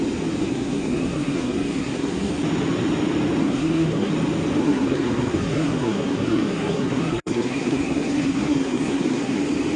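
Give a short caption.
Jet airliner running on the apron: a steady, loud, low drone.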